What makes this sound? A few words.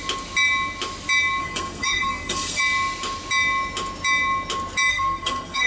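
bell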